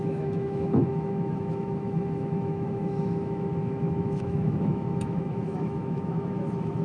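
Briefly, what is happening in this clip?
Airbus airliner's jet engines at taxi idle, heard inside the passenger cabin: a steady hum with a steady whine, unchanging in pitch, with a few light clicks now and then.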